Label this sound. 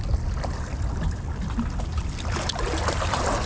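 waves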